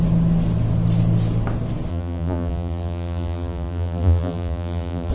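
Soft handling sounds of a spoon spreading ground-pork mixture on a plastic sheet over a cutting board, then the plastic being folded over the meat, with a few faint taps. A low steady hum runs through the first couple of seconds and then stops.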